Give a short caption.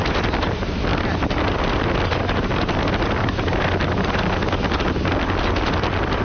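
Wind rushing over the microphone of a moving motorcycle, with a steady low engine drone underneath.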